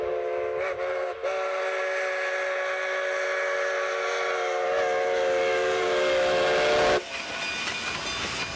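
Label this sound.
steam locomotive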